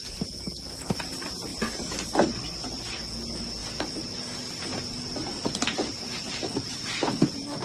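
Steady high chirring of crickets, with scattered knocks, footsteps and handling noises on a wooden floor.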